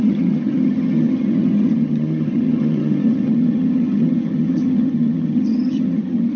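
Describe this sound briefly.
Boeing 747-200's jet engines at takeoff thrust, heard from inside the passenger cabin: a loud, steady drone with a strong low hum.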